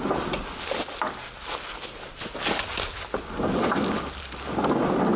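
Scattered knocks and clicks from the heavy cedar sawmill carriage and its iron hardware being pushed and shifted by hand, with low rumbling swells about two thirds of the way through and again near the end.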